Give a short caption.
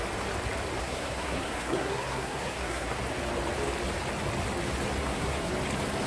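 Shallow river riffle: water rushing steadily over stones.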